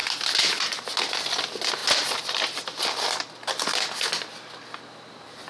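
Paper rustling and crinkling as a folded printed document is pulled out of an envelope and opened out by hand, in quick irregular crackles that die away about four and a half seconds in.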